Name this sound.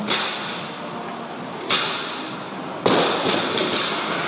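barbell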